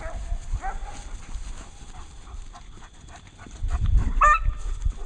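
A dog barking: a couple of faint barks in the first second, then one sharp, high bark about four and a half seconds in, with a low rumble around it.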